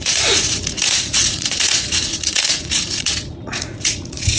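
BBs being loaded with a clear plastic speed loader into a Tokyo Marui MWS gas blowback magazine: quick irregular plastic clicks and rattling of BBs.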